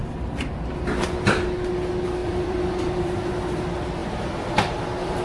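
Steady rumble and low hum inside a Mugunghwa passenger train carriage, with a few sharp clicks: two close together about a second in, and one more near the end.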